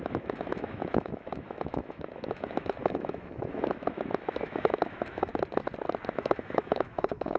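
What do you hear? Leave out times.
Bicycle rolling fast downhill on a loose dirt road: tyres crunching over dirt and gravel and the bike rattling over bumps in a dense, continuous clatter.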